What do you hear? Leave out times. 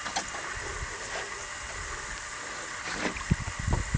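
Evening marsh ambience: a steady, high-pitched chorus of insects.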